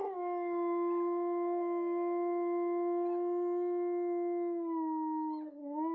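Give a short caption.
Husky–German Shepherd mix howling.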